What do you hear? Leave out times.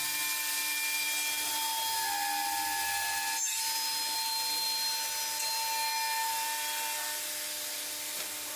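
Bacci Double Jet 13-axis CNC machining centre working wooden chair rails: its circular saw blades and spindle heads run and cut the wood with a steady motor whine and sawing noise.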